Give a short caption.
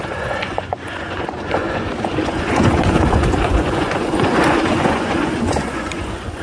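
Specialized Stumpjumper mountain bike riding fast along a dirt singletrack: tyres running over packed dirt and roots, and the bike rattling with many small knocks over the bumps.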